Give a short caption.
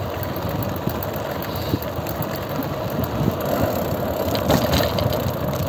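Wind buffeting the microphone over the road rumble of a bicycle ride, with scattered clicks and rattles.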